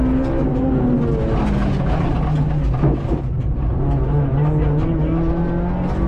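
Honda Civic Type R FN2's four-cylinder engine heard from inside the cabin, pulling hard with the pitch climbing. About halfway through the note drops away as the driver lifts off for a bend, then it climbs again as the car accelerates out.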